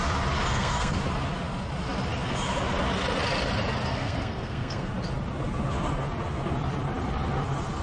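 A steady, low vehicle rumble with a faint hum that holds level throughout, and one small click a little past the middle.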